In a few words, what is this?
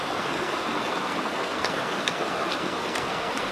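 river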